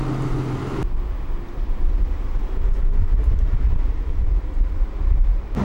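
City bus engine humming steadily for about a second, then a sudden change to a loud, heavy low rumble of a bus underway, engine and road noise with some wind on the microphone.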